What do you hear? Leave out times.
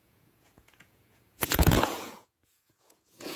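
Handling and rustling noise close to the phone's microphone: a few small clicks.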